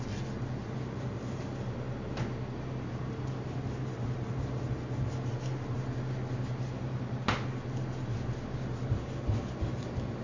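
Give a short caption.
Steady mechanical hum, with a few sharp knocks as a knife touches the cutting board while fat is sliced off a beef knuckle.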